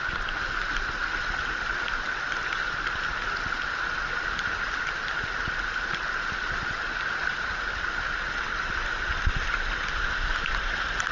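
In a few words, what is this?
stream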